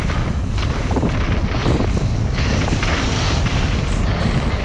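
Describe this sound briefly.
Loud wind buffeting on the microphone of a camera riding along with a mountain bike moving fast over a dirt trail, with a steady rumble of tyres and frequent irregular knocks and rattles from the bike jolting over bumps.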